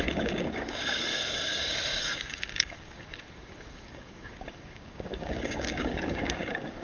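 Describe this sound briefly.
Scuba diver breathing through a regulator: a hissing inhale.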